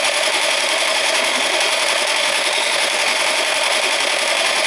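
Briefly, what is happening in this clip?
Sewing machines running steadily.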